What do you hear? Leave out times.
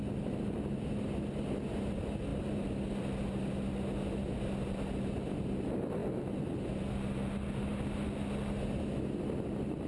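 2011 Triumph Speed Triple's 1050 cc three-cylinder engine running at a steady cruising speed, its pitch holding nearly level, under a constant rush of wind and road noise.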